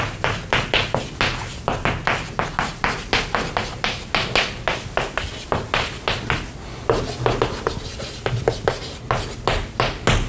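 Chalk writing on a chalkboard: a quick run of sharp taps and short scratches, about three to four strokes a second, as a formula is written out, stopping just before the end.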